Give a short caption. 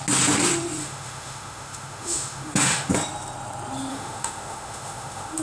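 Kitchen dishes and utensils clattering: a string of sharp knocks and clinks.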